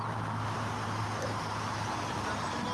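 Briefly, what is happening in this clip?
Road traffic: cars going by, their tyre noise swelling and fading in waves.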